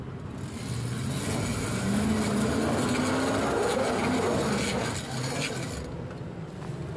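Ford F-150 pickup crawling past on a gravel trail, its engine running over tyre crunch with a grinding, rasping noise from the front end. The sound swells as the truck comes close about three and a half seconds in and then fades. The grinding is taken for a front-end fault, possibly four-wheel drive not engaging, though the onlookers are not sure.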